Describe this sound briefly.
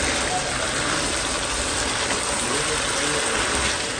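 Marinated mutton pieces sizzling as they fry in oil and spiced masala in a pan, stirred with a spatula.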